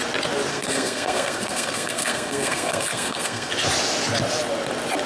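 A stack of trading cards being flipped through by hand, making light, irregular clicks as card edges snap and slide off the pile.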